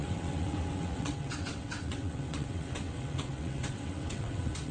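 A steady low engine-like hum, with a run of sharp ticks, about two or three a second, that starts about a second in and stops near the end.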